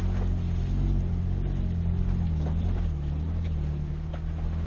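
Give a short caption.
Jeep Wrangler JK's V6 engine running at low crawling speed, its revs rising and falling slightly. Wind buffets the outside-mounted microphone.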